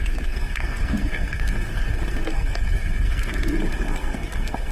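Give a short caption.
Underwater ambience picked up by a camera submerged over a coral reef: a steady low rumble with a faint steady high hum, and many scattered sharp clicks throughout.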